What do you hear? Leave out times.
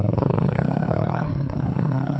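Sport motorcycle pulling away from a standstill: the engine pulses at low revs.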